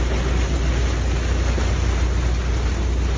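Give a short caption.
Strong storm wind rushing over a sailboat's cockpit and buffeting the microphone: a loud, steady noise with a heavy low rumble.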